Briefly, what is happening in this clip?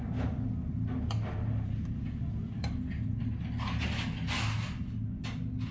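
Steady low hum of commercial kitchen machinery, with scattered scrapes and clinks of a metal spoon against a frying pan as fried fish pieces in bhuna sauce are served onto a plate.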